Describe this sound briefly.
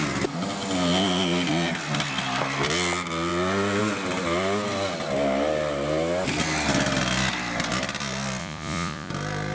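Hercules K 125 BW military motorcycle's 125 cc two-stroke single-cylinder engine being revved up and down as it is ridden off-road, the engine note rising and falling over and over.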